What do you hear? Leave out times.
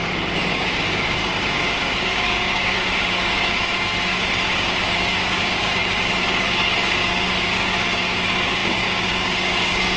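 Flatbed tow truck's engine idling steadily, with road traffic noise behind it.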